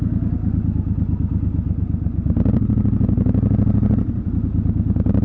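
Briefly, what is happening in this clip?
Triumph Scrambler 1200 XC's 1200 cc parallel-twin engine at low road speed.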